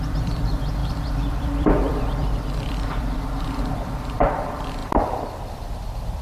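Three sharp knocks, the last one ringing briefly, over a steady low background rumble.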